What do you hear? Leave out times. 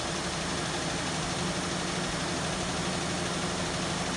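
1969 Mercury Cougar's V8 idling steadily on its first start after sitting.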